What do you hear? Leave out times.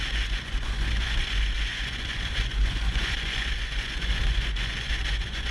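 A motorcycle being ridden: a steady, unbroken rush of wind and engine noise with a heavy low rumble.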